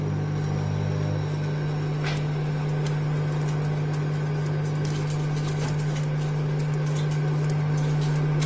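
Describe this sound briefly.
Cooking oil pouring in a thin stream from a plastic bottle into a stainless steel pot, a soft trickle with a few light clicks, over the steady low hum of the induction cooktop that is heating the pot.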